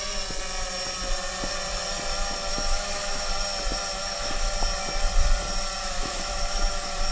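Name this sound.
drone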